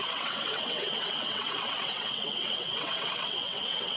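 Insects chirring in a steady, high-pitched drone from the surrounding wetland vegetation. Near the end a louder burst of rapid ticking cuts in for about a second.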